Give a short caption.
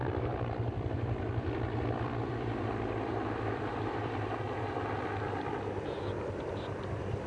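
Firefighting helicopter with a water bucket slung beneath it flying overhead, its rotor beating in a rapid, steady thud.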